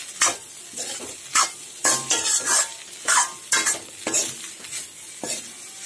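Metal spatula scraping and tossing fried Maggi noodles and pasta around an aluminium kadai, in sharp strokes at about two a second, over a light sizzle of the food frying in oil.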